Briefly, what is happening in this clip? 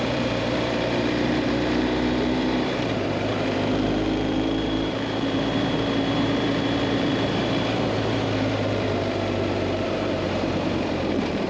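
BMW GS Adventure motorcycle engine running under way.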